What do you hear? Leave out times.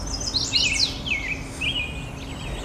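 Songbirds singing.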